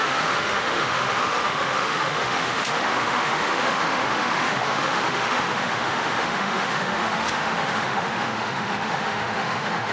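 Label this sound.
car engine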